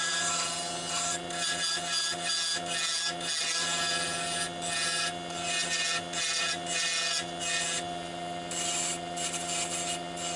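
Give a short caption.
Small wood lathe motor starting up and running with a steady hum, while a carbide turning tool scrapes a zebrano pen blank on the mandrel in repeated, uneven bursts, roughing off the bulk of the wood.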